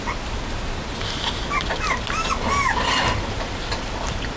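Mame shiba puppy whimpering: a quick run of short, high-pitched whines that rise and fall, about one and a half seconds in, ending in a louder, rougher cry.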